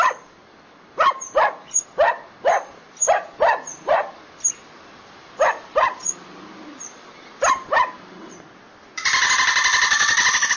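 Fledgling wren calling: a string of sharp, loud chips in uneven clusters, then, about nine seconds in, a loud, fast, continuous rattle.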